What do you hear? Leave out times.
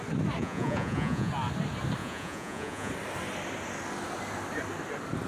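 Busy city street ambience: vehicle traffic passing and scattered crowd voices.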